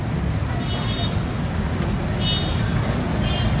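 A steady low rumble of background noise, with a few faint, short high tones about a second apart.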